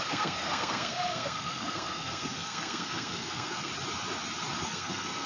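Steady rush of a small waterfall pouring into a rock plunge pool, with the splash of a person who has just jumped into the pool dying away at the very start.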